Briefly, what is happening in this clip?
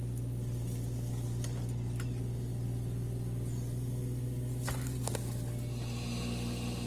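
Mini excavator's diesel engine running steadily under load while it digs a narrow slit trench. Its note changes several times as the hydraulics work the arm and bucket.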